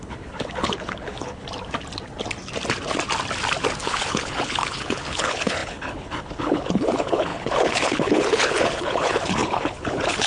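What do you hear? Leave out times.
Dogs wading through a shallow pond, water splashing and sloshing around their legs.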